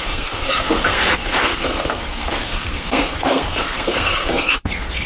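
Chopped onions and ginger-garlic paste frying in butter and oil in a kadai, with a faint steady sizzle. A steel ladle stirs and scrapes against the pan, with a few louder scrapes around two and a half to three and a half seconds in.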